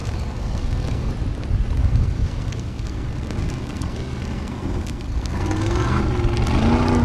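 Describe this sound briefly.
Wind rumbling on the microphone over the engine of an off-road hill-climb buggy working up a steep dirt slope.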